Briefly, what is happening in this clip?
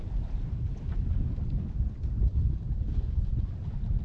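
Wind buffeting the microphone in a steady low rumble, over water rushing and splashing along the hull of a sailboat under way.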